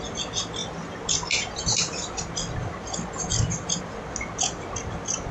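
Scissors cutting a small circle out of thin paper: a string of quiet, irregular snips, some close together, with pauses between them.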